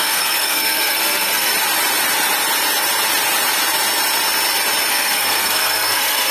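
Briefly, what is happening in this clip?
Corded electric drill with a mixing rod running steadily as it churns thick green liquid soap in a plastic bucket.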